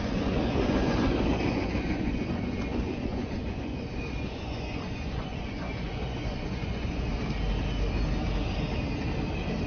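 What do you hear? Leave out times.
A freight train's cars rolling past close by, with a steady rumble of steel wheels on rail and rhythmic clacking over rail joints. Light wheel squeal rises and fades.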